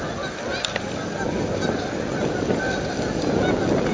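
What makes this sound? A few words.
geese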